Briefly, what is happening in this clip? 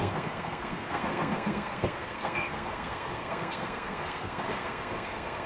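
Tobu 50050-series electric train heard from inside motor car MoHa 58055 running at speed: a steady rumble of wheels on rail, broken by frequent clicks over rail joints, with a faint steady tone underneath.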